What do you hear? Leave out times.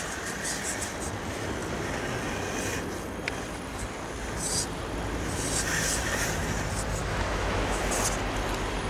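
Radio-controlled rock crawler driving over rocks: its motor runs while the tyres and chassis scrape and knock against stone, in many short clicks and scuffs, over a steady hiss.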